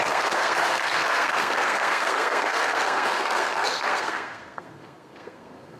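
Audience applause, loud at first and dying away about four and a half seconds in.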